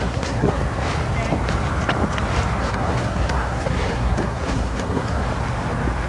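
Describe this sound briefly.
Footsteps and a horse's hooves at a walk on soft dirt arena footing: faint, irregular thuds and clicks over a steady outdoor background.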